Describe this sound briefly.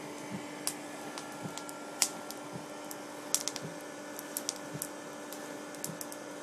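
Open fire crackling, with frequent sharp, irregular pops and snaps over a steady hum.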